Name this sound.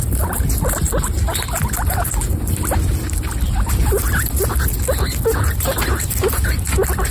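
guinea pig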